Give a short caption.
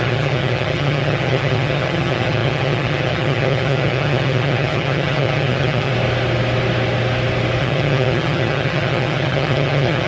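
A steady mechanical hum over an even hiss.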